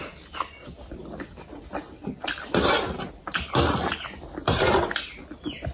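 Metal spoon clicking and scraping against a tray as food is scooped up, a string of sharp clicks and short scrapes, with chewing between them.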